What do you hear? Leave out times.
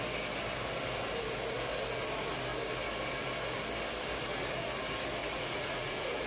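Handheld hair dryer running steadily, blowing air through long hair, with an even rushing hiss that stays at one level throughout.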